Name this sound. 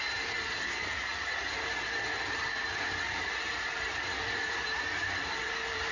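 vacuum cleaner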